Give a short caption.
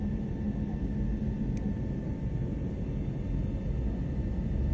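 Steady cabin noise of an airliner climbing after take-off: an even engine drone and rushing air with a steady low hum, heard from inside the cabin.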